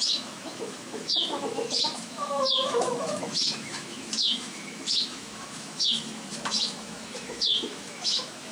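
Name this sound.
bird and chickens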